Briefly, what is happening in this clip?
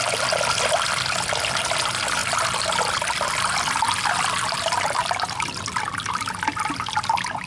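Water showering from a plastic sprinkler rose onto wet soil and into two plant pots as they fill, a steady splashing patter.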